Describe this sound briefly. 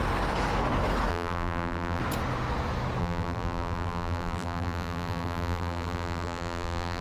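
Road traffic on a nearby street: a steady engine hum.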